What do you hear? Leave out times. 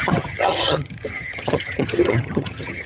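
Irregular knocks and splashes on a small fishing boat at sea, over a steady hiss of wind and water.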